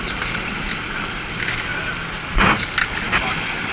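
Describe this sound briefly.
Fish and ice being handled in a fiberglass fish box.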